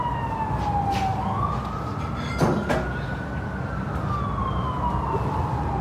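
An emergency vehicle's siren wailing: one tone sliding slowly down in pitch, then rising and falling again over about four seconds and starting to rise once more near the end. A few sharp clicks and knocks come around the middle.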